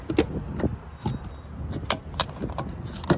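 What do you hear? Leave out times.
A string of irregular clicks and knocks from refuelling a car by hand: the fuel filler door being pushed open and the gas pump nozzle being lifted from the pump.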